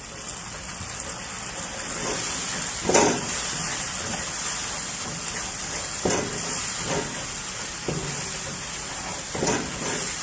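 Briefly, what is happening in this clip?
Wooden spatula scraping and knocking against a stone-coated wok while chilli spice paste fries in oil.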